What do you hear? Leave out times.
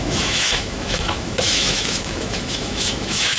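Stiff cardboard postcards being handled and swapped one behind another: a few brief, faint swishes and slides of card against card.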